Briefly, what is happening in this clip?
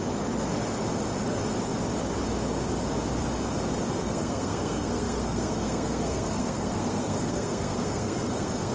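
Steady rushing background noise, like a room fan, with no distinct calls or knocks.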